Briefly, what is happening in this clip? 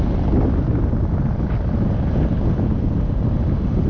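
Steady rumble of a vehicle travelling along a paved road, with wind buffeting the microphone.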